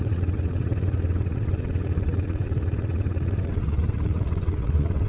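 Tractor diesel engine running steadily, with a low, even pulsing.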